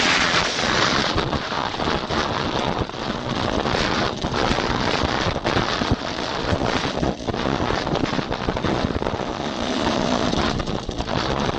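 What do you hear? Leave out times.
Enduro dirt bike's engine running unevenly over rough ground, with crackling and heavy wind buffeting on the microphone.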